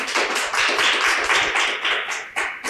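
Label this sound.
applause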